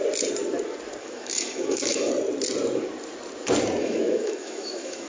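A few sharp clicks from a Square-1 puzzle being turned, then one sharp slap about three and a half seconds in as the puzzle is put down and hands hit the stackmat timer to stop it. A low murmur of voices sits underneath.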